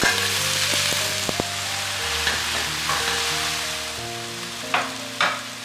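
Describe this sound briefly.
Garlic sizzling in hot oil in a stainless steel pan, with a metal utensil clicking and scraping against the pan as it is stirred.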